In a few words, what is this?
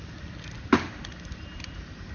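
impacts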